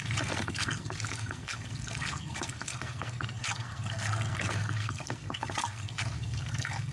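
Water dripping and trickling through a perforated plastic basket of giant gourami fry into a basin, with many small, irregular wet ticks and splashes. A steady low hum runs underneath.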